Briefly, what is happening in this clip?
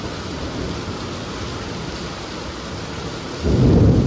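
Heavy rain falling steadily.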